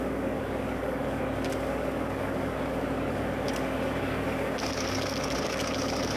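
DD51 diesel locomotive's twin V12 diesel engines running as it hauls a freight train, a steady drone growing slowly louder as it approaches. A steady high hiss joins about four and a half seconds in.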